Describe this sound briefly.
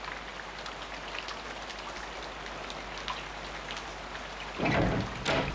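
Steady rain pattering, with many small drop ticks.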